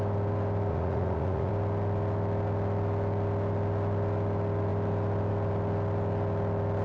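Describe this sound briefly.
Loud, steady drone of a Flight Design CTSW's Rotax 912 flat-four engine and propeller at climb power, heard inside the small cabin.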